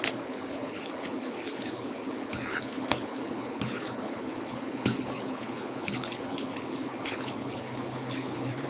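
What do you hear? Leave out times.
Wet squelching of raw chicken breast being mixed by hand in oil in a stainless steel bowl, with a few sharp clicks against the bowl, over a steady low hum.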